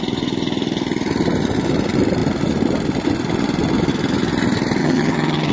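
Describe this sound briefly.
Gas push mower engine running steadily while the mower is towed over grass.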